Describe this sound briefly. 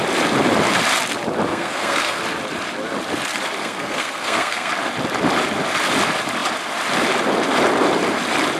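Boiling water gushing and splashing out of a small geyser vent in a thermal basin, a steady rushing splash that surges louder now and then.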